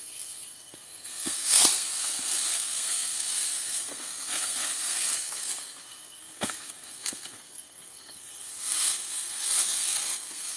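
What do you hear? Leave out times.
Dry rustling and swishing of rice stalks being cut and handled by hand, in short irregular bursts.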